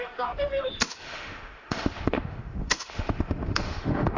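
Rifle fire in a firefight: loud close shots at uneven intervals, about every half second to a second, over a crackle of fainter shots from further off.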